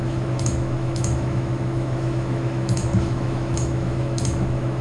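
Computer mouse clicking, about five separate sharp clicks spread unevenly, over a steady low electrical hum.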